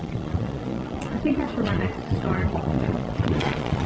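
A horse's hoofbeats on soft arena footing, a few dull thuds that get sharper near the end as the horse nears, with faint voices in the background.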